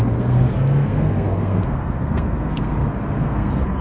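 Steady low rumble of outdoor background noise, with a few faint, short clicks.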